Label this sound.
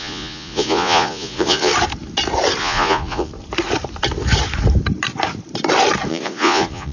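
stirring spoon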